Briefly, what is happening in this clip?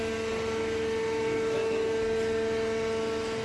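Hydraulic baling press running.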